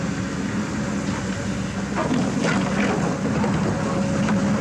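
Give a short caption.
Kobelco SK200 excavator's diesel engine running steadily, swelling under hydraulic load as the arm and bucket work. Rocks knock and scrape against the bucket.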